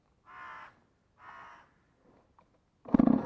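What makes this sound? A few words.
motorcycle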